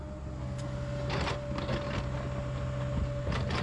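Mini excavator running, its diesel engine and hydraulics giving a steady hum with a high whine. Two short bursts of scraping knocks, a little over a second in and near the end, come from the bucket digging a drain trench into rocky ground.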